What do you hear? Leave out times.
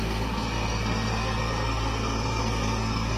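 Eicher tractor's diesel engine running steadily and loudly, with no change in revs.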